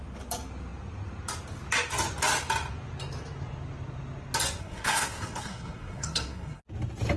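Dishes and glassware clinking as they are handled, in short clusters of clinks a second or so apart, over a steady low hum.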